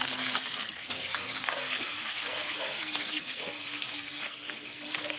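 Pieces of lapu-lapu (grouper) sizzling in hot oil in a wok, with a metal spatula scraping and turning them; the fish is being half-cooked by frying before broth goes in.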